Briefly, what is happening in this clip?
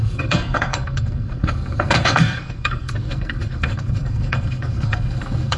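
Metal bolts and a Kspeed intake grate clinking and knocking as they are handled and fitted to a jet ski hull.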